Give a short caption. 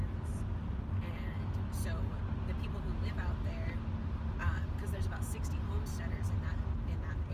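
Steady low rumble of a vehicle driving on a wet highway, its engine and tyre noise heard from inside the cabin, with faint, indistinct voices underneath.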